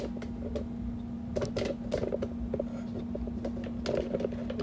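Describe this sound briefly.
Scattered light clicks and taps of handling as a hand-held spring scale, hooked by a line to an air pistol's trigger, is held and positioned. A faint steady hum lies underneath.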